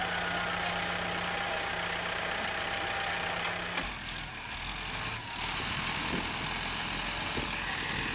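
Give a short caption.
Heavy truck's diesel engine running steadily at low revs.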